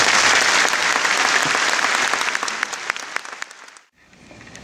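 Audience applauding, many hands clapping, dying away over about four seconds and then cutting out briefly, with a few scattered claps near the end.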